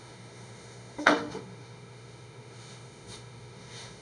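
A thin wooden trim strip knocks once, sharply, against a plywood box about a second in, with a short ring after it. A few faint rubbing sounds from the strip being handled follow.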